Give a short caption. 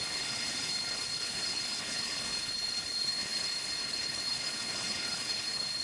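Steady jet turbine whine and rush of airfield noise, several high tones held over a constant hiss.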